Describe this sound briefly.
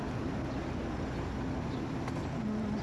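Steady traffic noise on a city street, with vehicles running on the road alongside.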